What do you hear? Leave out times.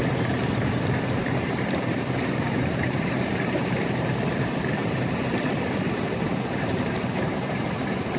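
A sealcoat spray rig's engine-driven pump running steadily, with the hiss of asphalt sealer spraying from a hand wand onto the pavement.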